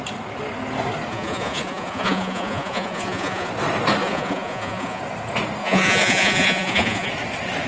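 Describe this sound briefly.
Backhoe loader diesel engines running as their arms break down a building's walls.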